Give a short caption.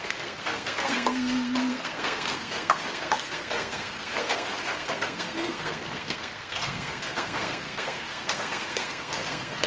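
A metal spoon scraping and clicking in a steel bowl while wet, raw squid pieces are stirred with seasoning, over a steady hiss.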